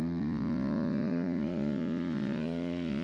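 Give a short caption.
Snowbike engine (a dirt bike fitted with a snow track kit) revving up and down as it rides through deep powder.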